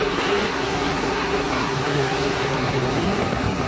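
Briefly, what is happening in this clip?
A small aircraft's motor and propeller drone steadily in flight over rushing wind.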